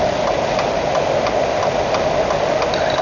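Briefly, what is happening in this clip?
Car engine running at low speed inside the cabin.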